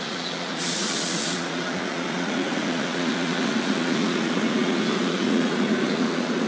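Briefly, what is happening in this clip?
NJ Transit commuter train coaches rolling past the platform as the train pulls into the station.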